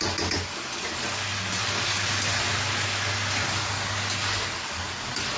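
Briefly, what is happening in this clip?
Chicken pieces sizzling in oil and green chilli paste in a kadai while a ladle stirs them, with a steady frying hiss. The ladle knocks sharply against the pan several times.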